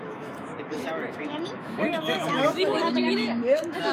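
Several people talking and chattering over one another, the words indistinct, livelier in the second half.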